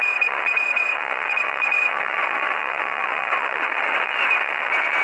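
Shortwave radio receiver hiss and static, cut off above a narrow band, with a run of Morse code beeps in the first two seconds. A few short whistles slide down in pitch, like carriers passing as a receiver is tuned.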